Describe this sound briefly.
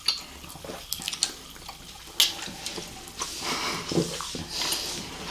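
Close-up sipping and slurping of fizzy canned drinks through licorice candy straws, with wet sucking noises and many small sharp mouth clicks.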